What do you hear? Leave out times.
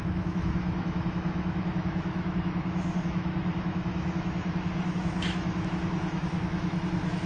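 ČD class 842 diesel railcar's engine idling at standstill: a steady low drone with an even, pulsing beat.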